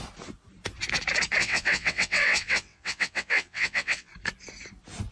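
Quick scratching or scraping strokes in a fast run, about five or six a second, with a short break about three seconds in.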